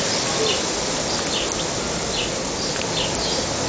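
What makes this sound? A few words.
bird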